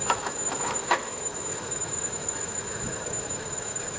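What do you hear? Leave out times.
Arc welding on a steering tie rod end.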